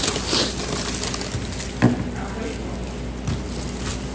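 Rustling and crinkling of plastic wrap and packaging being handled, with a few sharper crackles, over a low steady hum.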